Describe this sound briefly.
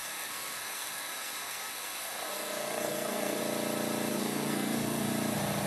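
Voortman beam milling machine cutting rat holes in a steel H-beam: a steady, hissing machining noise.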